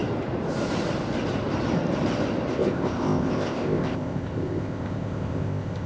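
Steady outdoor city rumble with faint voices mixed in, dropping suddenly to a quieter steady hum about four seconds in.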